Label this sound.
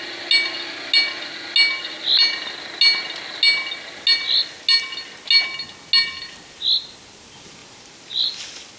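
crossing bell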